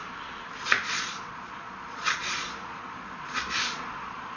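Kitchen knife slicing a red bell pepper into thin strips on a plastic cutting board: crisp cuts with the blade tapping the board, coming in pairs every second or so, the first about a second in the loudest.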